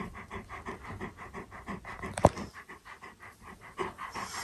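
Alaskan malamute panting softly and fast, about five breaths a second, with a single sharp click about two and a half seconds in.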